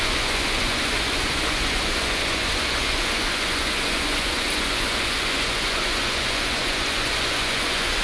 太麻里溪, Taimali Township, Taitung County - River sound
On the river bank, stream
Binaural recordings, Sony PCM D100+ Soundman OKM II